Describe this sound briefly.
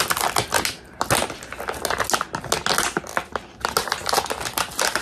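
Toy packaging crinkling and clicking in the hands, a quick irregular run of small clicks and crackles.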